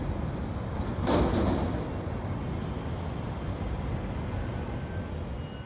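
Steady low hum of city traffic heard from high up, with one brief louder rush about one and a half seconds in.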